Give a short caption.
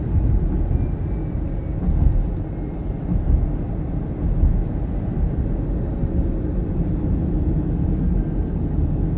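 A car driving on a highway, heard from inside the cabin: engine and tyre noise as a steady low rumble.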